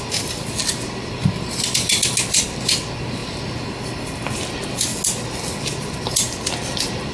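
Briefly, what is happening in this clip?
Knife cutting through a raw peeled sweet potato held in the hand.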